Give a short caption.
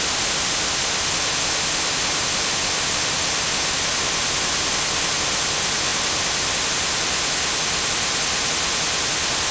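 A single steady high-pitched sine-wave test tone at 11,285 Hz, held unbroken at a constant level.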